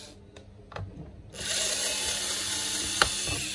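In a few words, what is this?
electric screwdriver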